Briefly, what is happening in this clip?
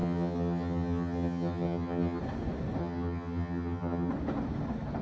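R68A subway train running past on the rails and moving away.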